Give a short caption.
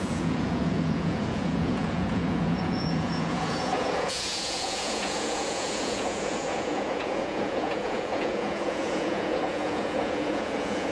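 Running noise of a Shin-Keisei 200 series electric train with nose-suspended (axle-hung) traction motors, heard from the cab on curved track, with a low steady motor hum.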